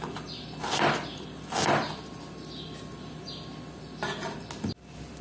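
Knife slicing through an onion and striking the cutting board, two sharp cuts about a second apart, then a few faint knocks shortly after the middle.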